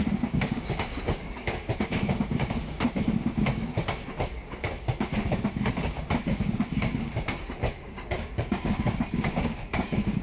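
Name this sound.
passenger train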